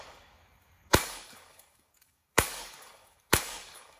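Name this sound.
pistol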